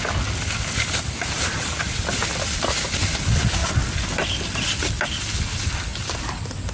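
Scattered small clicks and crinkles of hand food preparation: a thin plastic bag being squeezed and handled, with one sharp click about four and a half seconds in.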